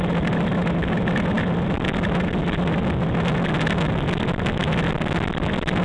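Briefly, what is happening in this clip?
Class 5 land yacht running at speed on hard sand: a loud, steady rumble of its wheels rolling over the surface and the chassis shaking, picked up through a camera fixed to the yacht, with a steady low drone under it.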